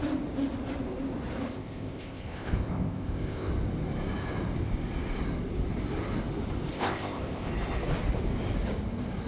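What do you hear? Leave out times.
Container wagons of a long freight train rolling past close by: a steady loud rumble of wheels on rail, with repeated clickety-clack as the wheels run over rail joints.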